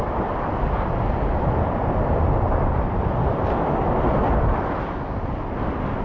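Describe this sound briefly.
Whitewater rapids of a glacial-melt alpine river at flood stage rushing around a kayak, a steady low roar mixed with wind buffeting on the camera microphone.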